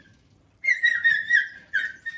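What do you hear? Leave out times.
Dogs crowded at a feeding trough whining and yelping in repeated clusters of short, high, falling cries.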